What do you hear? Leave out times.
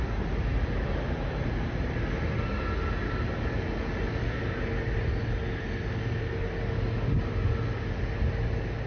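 Boeing 737-700's twin CFM56-7B turbofan engines at takeoff thrust during the takeoff roll: a steady, heavy rushing jet noise.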